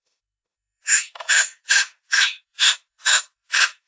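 Steel hammer striking a block of stone to split it: seven sharp blows about two a second, starting about a second in.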